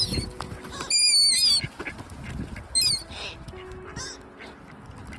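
Gulls calling with high, wavering squeals several times, the loudest and longest about a second in.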